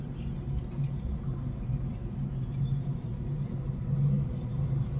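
Plastic wheels of a hand-pushed toy tractor and marble-laden trailer rolling over a wooden floor, a steady low rumble.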